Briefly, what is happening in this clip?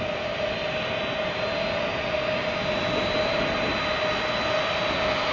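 Lockheed C-5 Galaxy's turbofan engines running as the aircraft taxis past: a steady whine over a rushing hiss that grows gradually louder.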